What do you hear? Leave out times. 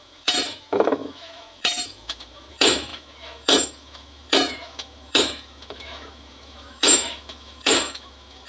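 Hand hammer striking a red-hot steel bolo blade on a small anvil block: sharp metallic clangs, each with a high ring.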